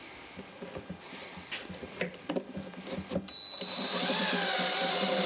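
Cordless drill driving a pocket-hole screw into a wooden drawer box. A few light clicks and taps as the screw is set on the bit, then the motor runs with a steady whine for about two and a half seconds, rising in pitch near the end.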